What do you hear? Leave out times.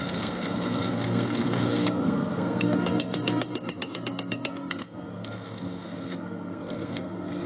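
Stick (arc) welding on a steel gear tooth: the electrode arc crackles and sputters steadily, building weld onto a broken tooth.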